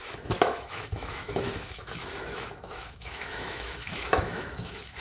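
Cornbread stuffing, moistened with broth and melted butter, being tossed and stirred in a mixing bowl: a rustling, scraping texture with a few light knocks against the bowl.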